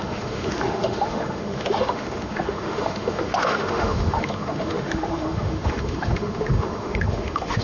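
Shallow river water trickling and lapping, with small scattered splashes and one sharper tick about three and a half seconds in.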